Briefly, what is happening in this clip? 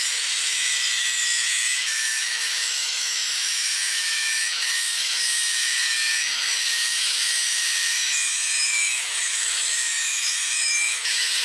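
Angle grinder with an abrasive disc grinding a steel cleaver blade forged from rebar: a steady, harsh grinding hiss over the motor's whine, changing abruptly a few times.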